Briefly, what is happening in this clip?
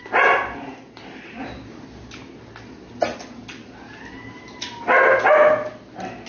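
A puppy yelping and barking.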